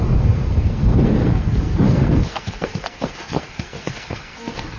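Low rumble of wind on the microphone for a couple of seconds, then a quick irregular run of light clicks and taps as a haltered horse is led on a chain lead shank.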